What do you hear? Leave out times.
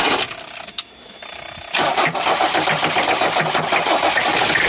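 A 1984 Mercedes-Benz five-cylinder turbodiesel being started cold after sitting for several months. The starter cranks it in a pulsing rhythm, pauses briefly, and cranks again.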